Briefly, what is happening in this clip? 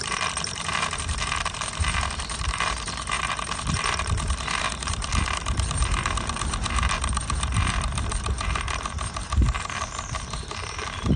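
Wilesco live-steam model traction engine running under steam, its small steam engine chuffing in a steady rhythm over a hiss of escaping steam.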